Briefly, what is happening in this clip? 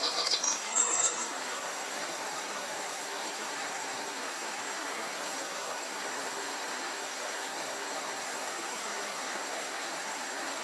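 Steady rush of a mountain stream.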